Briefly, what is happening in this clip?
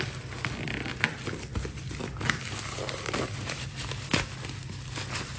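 Plastic bubble wrap being pulled off a small parcel by hand.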